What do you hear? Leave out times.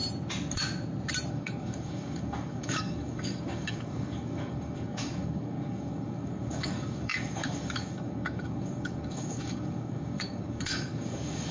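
A 1998 chrome Zippo lighter being handled.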